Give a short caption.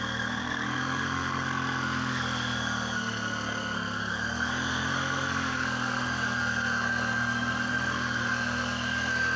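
Motorcycle engine held at high revs during a burnout, with the spinning rear tyre giving a steady high squeal.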